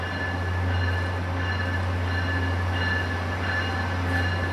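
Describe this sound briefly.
Amtrak passenger train of private railcars rolling slowly along a station platform.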